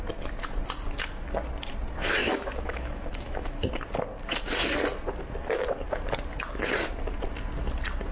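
Close-miked biting and chewing of braised beef tendon, a run of irregular wet clicks and smacks with a few louder bites scattered through.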